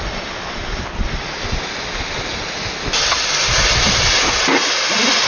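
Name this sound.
cutting torch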